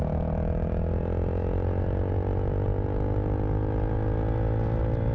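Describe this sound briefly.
KTM RC sport bike's single-cylinder engine pulling under throttle, its pitch rising slowly and steadily as the bike accelerates.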